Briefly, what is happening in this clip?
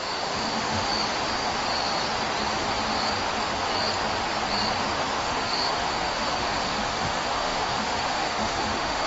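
Outdoor ambience: insects trilling steadily in a high band over a soft even hiss.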